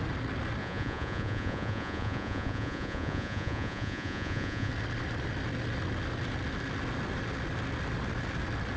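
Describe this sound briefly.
Onboard sound of a small clone-engined race car's single-cylinder engine running flat out at a steady pitch while racing, loud and unbroken.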